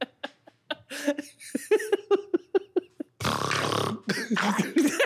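Two men laughing hard: rapid, breathy bursts of laughter with a louder rush of breath about three and a half seconds in.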